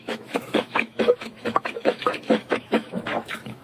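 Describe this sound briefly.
Close-miked chewing of spicy octopus: a dense run of wet, sticky mouth clicks and smacks that continues throughout.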